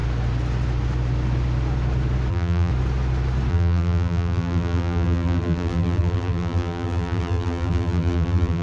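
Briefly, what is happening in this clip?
Steady low drone and road rumble of a bus engine, heard from inside the passenger cabin while the bus is moving.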